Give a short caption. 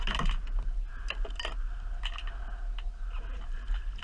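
Irregular clicks and knocks of a gaff, paddle and lure rattling against a plastic kayak as a freshly landed Spanish mackerel is handled.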